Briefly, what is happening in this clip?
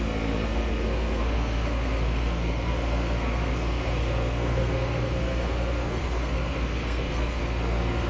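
Scania K310UB bus's DC9 five-cylinder diesel running under way, heard inside the passenger cabin over road and tyre noise. The engine note climbs slowly.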